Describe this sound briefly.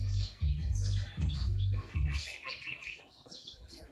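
Rapid high chirps of small songbirds.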